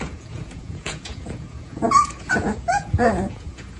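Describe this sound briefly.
Three-week-old Deutsch Drahthaar puppies whining and yipping as they play-wrestle.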